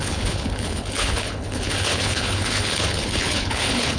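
Clear plastic packaging bag crinkling and rustling in the hands as the ring light's camera holder is unwrapped. Irregular crackles, the sharpest about a second in.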